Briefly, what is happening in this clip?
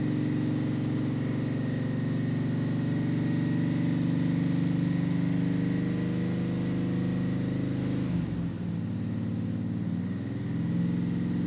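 Chevrolet 327 small-block V8 running steadily at a fast idle, just fired up for the first time in over 30 years and fed by a temporary electric fuel pump.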